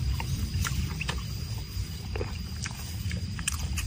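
Close-miked eating sounds: steamed meat being torn apart by hand, then bitten and chewed with wet clicks and smacks, over a steady low rumble.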